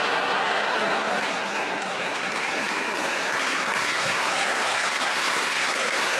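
Large theatre audience applauding in response to a stand-up punchline. It is loudest at the start, eases slightly after about a second, then holds steady.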